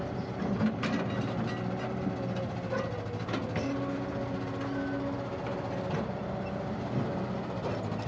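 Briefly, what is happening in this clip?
Kobelco crawler excavator's diesel engine running steadily under hydraulic load as its bucket digs through rocky soil, with frequent knocks and clatter of stones against the bucket.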